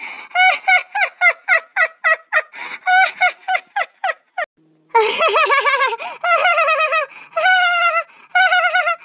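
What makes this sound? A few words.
laughter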